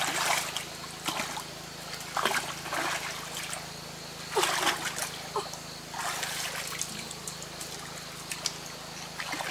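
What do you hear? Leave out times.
Shallow stream water splashing and sloshing in irregular bursts as hands grope through it to catch fish.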